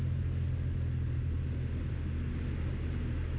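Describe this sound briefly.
Honda Talon 1000R side-by-side's parallel-twin engine running while driving.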